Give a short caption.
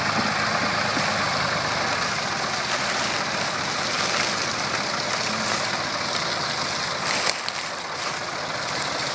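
Ford 3000 tractors' three-cylinder engines running steadily.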